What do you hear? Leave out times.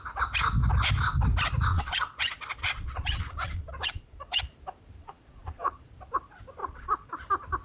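Partridge calling.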